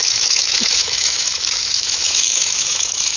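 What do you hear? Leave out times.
Footsteps crunching steadily on a gravel path at a brisk walk, with a constant crackly hiss.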